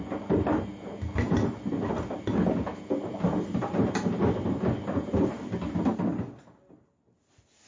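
Samsung WF80F5E0W4W front-loading washing machine tumbling its drum with water, the loose plastic detergent drawer inside knocking and clattering irregularly against the drum. The tumbling stops suddenly near the end.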